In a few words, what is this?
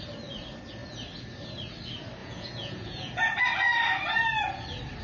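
rooster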